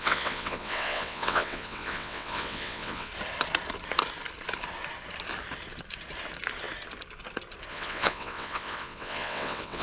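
Mountain bike climbing a rocky trail: tyres rolling and crunching over rock and gravel, with scattered clicks and rattles from the bike.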